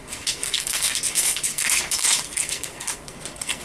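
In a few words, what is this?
plastic wrapper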